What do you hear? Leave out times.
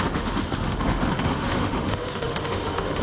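Wheels of two hard-shell rolling suitcases rattling steadily over brick paving.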